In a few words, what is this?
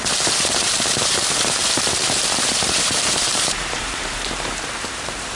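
rain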